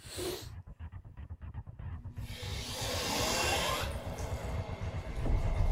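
A man with a bleeding nose takes a sharp breath through a tissue near the start. About two seconds in, a bathroom tap starts running into the sink, loud at first and then steadier.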